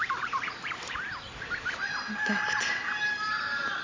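A flock of white domestic geese calling: many short, quick peeping calls, joined by one longer held call in the second half.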